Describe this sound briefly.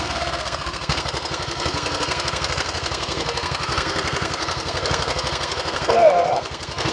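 Royal Enfield motorcycle engine running on the road, its speed rising and falling.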